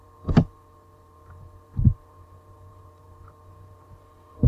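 Computer keyboard keystrokes heard as a few dull clicks: one about half a second in, one at two seconds and a couple near the end. A steady electrical hum runs underneath.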